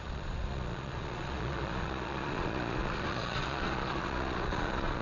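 Car engine and tyre noise heard from inside the cabin as the car gathers speed, with the engine pitch rising and the noise growing gradually louder.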